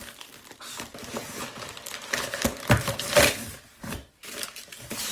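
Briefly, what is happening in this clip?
A cardboard shipping box being cut and torn open by hand: packing tape ripping, cardboard flaps rustling and scraping, with a few sharp rips or knocks.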